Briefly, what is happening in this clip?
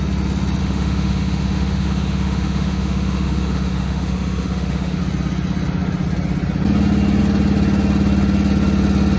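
The Norseman's Pratt & Whitney R-1340 nine-cylinder radial engine drones steadily in flight, heard from inside the cockpit.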